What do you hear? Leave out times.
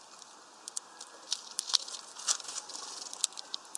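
Finches, European greenfinches among them, feeding at a mesh seed bag.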